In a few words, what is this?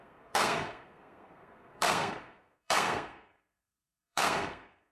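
bang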